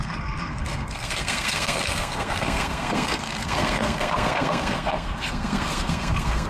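Gear being packed into a hiking backpack: fabric rustling with irregular knocks and clicks of items being handled, the sharpest about two and a half seconds in.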